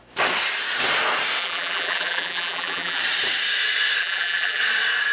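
ABS Vario avalanche airbag deploying: the pulled trigger fires the nitrogen canister and gas rushes into the twin airbags with a loud, steady hiss that starts suddenly about half a second in.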